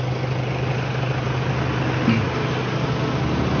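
A steady low motor hum under an even rushing noise, unchanging throughout.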